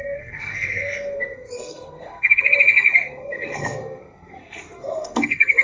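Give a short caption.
Yellow-vented bulbul (trucukan) calling: three rapid chattering trills.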